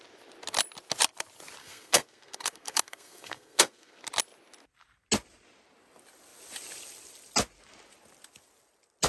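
M1903 Springfield bolt-action rifle in .30-06 fired slowly, about six shots one to two seconds apart, with fainter clicks between the shots.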